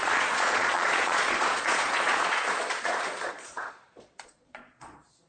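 Audience applause that fades out about three and a half seconds in, with a few last scattered claps.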